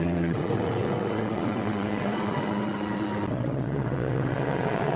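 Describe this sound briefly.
Off-road 4x4 vehicle engines running, in a string of abrupt cuts.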